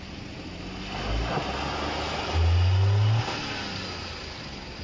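Maruti Suzuki Alto 800's three-cylinder petrol engine revving: the revs climb from about a second in, hold high and loud for about a second in the middle, then drop back, as the car sits stuck with its front wheel sunk in mud.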